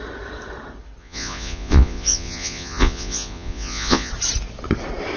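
Close-up ASMR handling sounds: a handful of sharp clicks, roughly one a second, with a couple of short high squeaks between them.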